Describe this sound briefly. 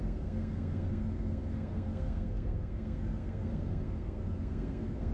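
Caterpillar excavator's engine and hydraulics running steadily as the bucket is moved, heard from inside the cab: a continuous low drone with a steady hum.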